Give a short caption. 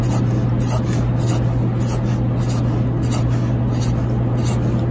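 Sharpie marker drawing on paper.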